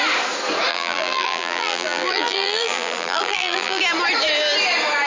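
Indistinct chatter of many voices, children's among them, in a busy indoor room.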